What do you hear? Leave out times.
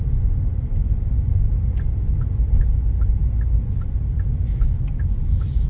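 Cabin noise of a 2024 Hyundai i20 on the move: a steady low road-and-engine rumble.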